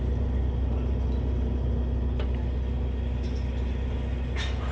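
Drilling rig machinery running: a loud, steady low drone with a constant hum, a light tick about two and a half seconds in, and a short hiss near the end.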